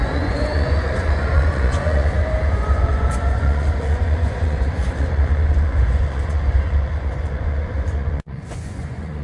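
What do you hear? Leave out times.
Articulated low-floor electric tram pulling away.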